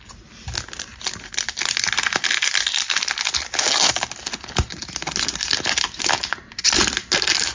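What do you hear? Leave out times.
Foil wrapper of a trading-card pack being torn open and crinkled by hand.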